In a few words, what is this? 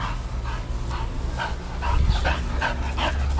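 dog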